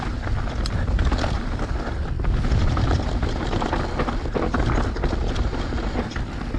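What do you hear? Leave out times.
Downhill mountain bike ridden fast over a dirt trail: a continuous rolling rush of tyres on dirt and rocks, with the bike rattling and many sharp knocks from bumps and landings.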